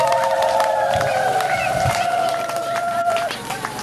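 A crowd of women ululating, several high, long-held trilling calls together that stop about three and a half seconds in, over steady hand clapping, in celebration.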